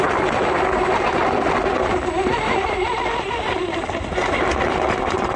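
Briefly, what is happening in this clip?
Axial Wraith RC rock racer's electric motor and drivetrain whining as it crawls, with its tyres crunching over loose dirt and stones.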